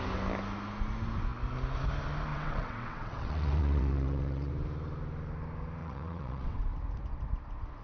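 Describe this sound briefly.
Tuned sports cars, among them Volkswagen Golf GTIs, accelerating away one after another: each engine note climbs with the revs and drops back at the gear changes.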